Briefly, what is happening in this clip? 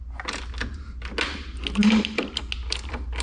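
Hand tool clicking in quick, irregular strokes as the battery tender's terminal nuts are tightened down on the ATV's accessory bus bar.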